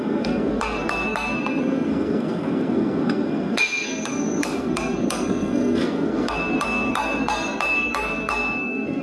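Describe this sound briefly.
Hand hammer striking a red-hot steel bar on an anvil, bending it into a hook's curve, in quick runs of blows separated by pauses, the anvil ringing with a high tone. A steady low rush runs underneath.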